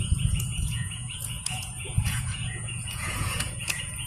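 A small bird chirping in a quick run of short notes, over a steady low rumble, with a few sharp clicks from handling the camera and fishing gear.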